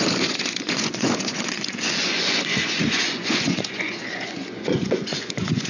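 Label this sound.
plastic wrapping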